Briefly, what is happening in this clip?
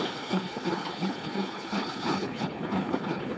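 Steam locomotive pulling a train of coaches away, with a steady run of exhaust beats and the coach wheels clicking over the rail joints and points.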